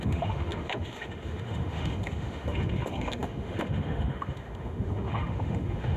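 Wind buffeting the microphone in a small open fishing boat, an uneven low rumble, with a few scattered light clicks and knocks.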